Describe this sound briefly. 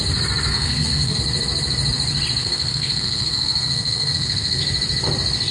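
Evening insect chorus: a steady, unbroken high trill, over a low steady rumble.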